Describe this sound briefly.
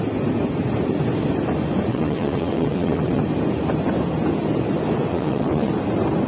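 Steady wind rush buffeting the microphone of a moving motorbike, with a dense low rumble of road and vehicle noise underneath.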